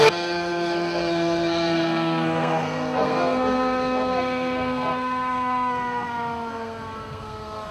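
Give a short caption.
Engines of O.S.-powered radio-control model airplanes in flight.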